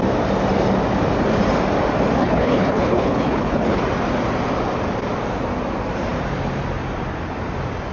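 Steady low rumble of vehicle traffic, slowly growing quieter.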